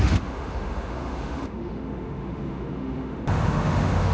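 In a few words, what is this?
ambience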